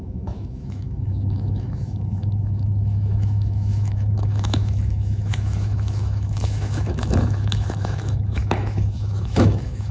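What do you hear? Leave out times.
Nitrile gloves rustling and crinkling as small die-cast car parts are handled on a cutting mat, with scattered light clicks and taps.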